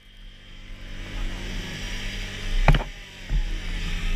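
Can-Am Renegade 570 ATV's V-twin engine running steadily at idle, swelling up from quiet over the first second or two, with a sharp knock about three seconds in.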